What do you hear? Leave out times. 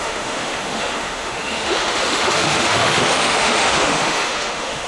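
Sea waves breaking on a beach.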